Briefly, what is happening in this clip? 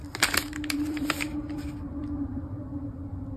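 Plastic snack wrappers crinkling as they are handled, in several irregular bursts, over a low steady hum.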